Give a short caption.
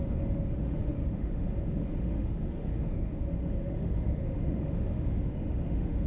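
Steady cabin noise of an Airbus A321neo on approach: a low rush of airflow and engine drone from its Pratt & Whitney PW1100G geared turbofans.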